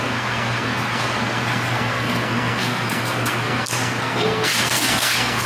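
Steady low hum of shop background, then, about four and a half seconds in, a short cluster of knocks and scrapes as an alloy wheel and tire are pulled off the hub studs.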